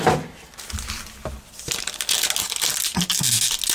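Foil trading-card pack wrapper being torn open and crinkled by gloved hands, a dense rapid crackle starting about two seconds in.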